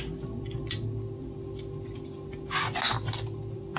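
A few light clicks and taps from small parts being handled on a repair bench: one just after the start, a cluster about three seconds in, and another near the end. A steady low hum runs underneath.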